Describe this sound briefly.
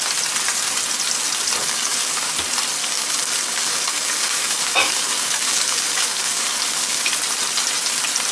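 Meatballs frying in oil in a cast iron skillet, a steady hissing sizzle. Three sharp pops break through it.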